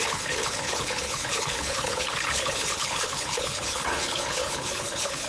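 A wire whisk stirring thin flour-and-water batter in a stainless steel pot, with steady light ticking of the wires against the pot as more batter is poured in.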